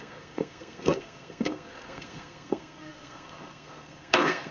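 A heavy knife chopping through chicken leg joints onto a wooden block: about half a dozen sharp chops, the loudest about four and a half seconds in.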